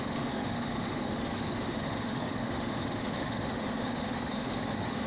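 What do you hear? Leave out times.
Stadler Regio-Shuttle diesel railcar's MAN underfloor diesel engine running steadily while it stands at the platform.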